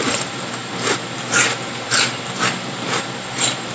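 Crunchy jalapeño chips being chewed close to the microphone, a run of sharp crunches about two a second.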